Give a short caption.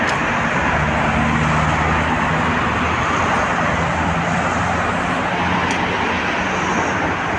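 Steady outdoor road-traffic noise: a continuous din of passing cars with a low, wavering hum underneath.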